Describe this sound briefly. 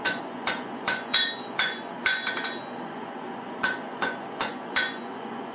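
Hand hammer striking a red-hot katana blade on a steel anvil, forging the bevel.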